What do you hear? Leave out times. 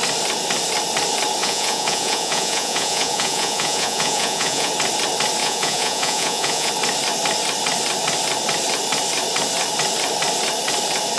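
Small brass model horizontal steam engine running on steam: a fast, even beat of its exhaust and working parts over a steady steam hiss.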